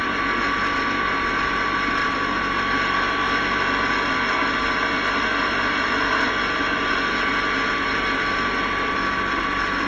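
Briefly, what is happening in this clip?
Motorcycle riding at highway speed: steady wind rush over the action camera's microphone with road noise and the bike's engine running underneath.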